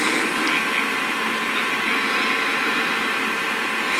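Steady hiss with a faint hum underneath, even throughout, with no speech.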